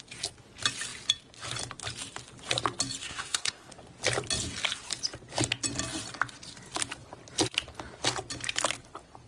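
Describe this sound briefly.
Hands squeezing and kneading a glossy silver slime with white foam beads worked into it: a dense, irregular run of wet squelches, clicks and small pops.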